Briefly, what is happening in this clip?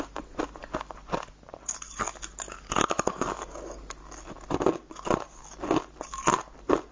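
Close-up crunching bites and chewing of corn kernels bitten off a cold corn cob, in quick clusters of crisp cracks, over and over.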